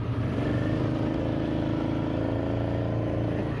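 Utility vehicle's engine running steadily as it drives along, a continuous even drone.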